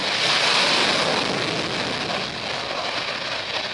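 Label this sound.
jet engine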